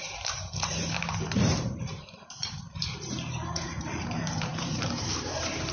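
Small clicks and taps as a hand scatters sliced dates over a bowl of creamy fruit chaat, the sharpest about one and a half and two and a half seconds in, over a faint low steady hum.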